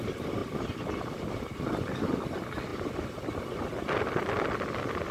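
Steady rumbling, rushing noise of a vehicle in motion.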